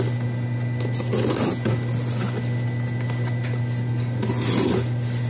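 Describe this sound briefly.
Cardboard shipping box being handled and opened by hand: scattered rustles, scrapes and taps of the box, its tape and flaps.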